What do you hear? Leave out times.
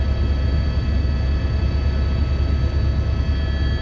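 Helicopter turbine and rotor heard from inside the cabin.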